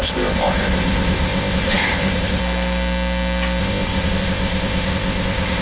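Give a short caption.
Steady electrical mains hum with several overtones.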